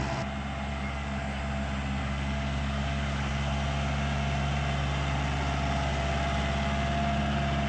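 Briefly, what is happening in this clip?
Kubota L4508 tractor's diesel engine running steadily under load as it pulls a tine cultivator through ploughed soil, growing louder as the tractor draws near.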